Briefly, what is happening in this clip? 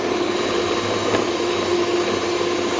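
Electric hand mixer running steadily, its twin beaters whisking egg whites and caster sugar toward a meringue, with a constant motor hum and several short knocks along the way.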